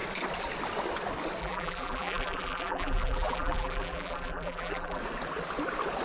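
A clear mountain river running over a riffle: a steady rush of moving water, with a brief low rumble about two and a half seconds in.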